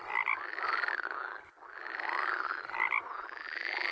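Frogs croaking: repeated rattling, pulsed calls, each about a second long and rising then falling in pitch, following one after another, with short higher notes from another frog now and then.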